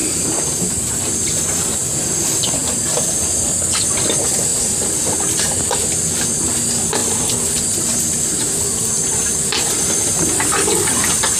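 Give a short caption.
Cattle drinking water from a plastic paint bucket: scattered small sips and splashes of water over a steady high hiss.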